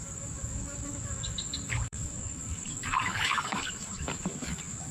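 Insects keeping up a steady, high-pitched trill, with a few short chirps and a brief louder burst of other sounds about three seconds in.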